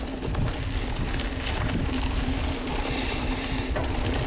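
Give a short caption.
Mountain bike riding a dirt trail, heard from a handlebar-mounted camera: steady wind buffeting on the microphone and tyre rumble on dirt, with a steady hum.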